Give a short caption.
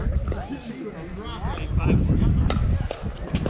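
Pickleball rally.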